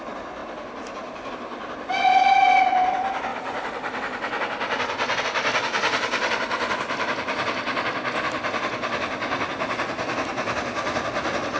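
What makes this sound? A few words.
steam locomotive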